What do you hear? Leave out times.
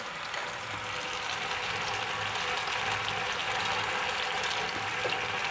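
Ketchup-and-garlic sauce sizzling in a nonstick frying pan as a spatula stirs it.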